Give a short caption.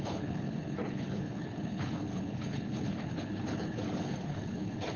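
Steady hum and rumble of bakery machinery around a commercial deck oven.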